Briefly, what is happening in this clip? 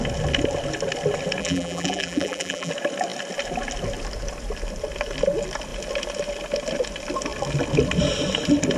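Muffled underwater sound through a camera housing, with a steady hum and a scuba diver's exhaled regulator bubbles coming in a few deep surges.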